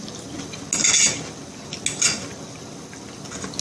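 Metal fork clinking and scraping against a china plate of vegetables: a cluster of clinks about a second in, another just after two seconds, and a few faint ticks near the end.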